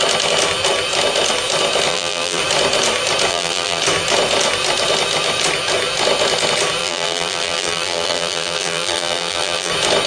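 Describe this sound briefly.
Sharp XE-A102 cash register's built-in receipt printer printing a Z (end-of-day financial) report: a steady, rapid clicking chatter as the paper feeds out.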